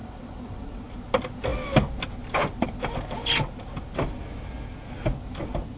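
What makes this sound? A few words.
car horn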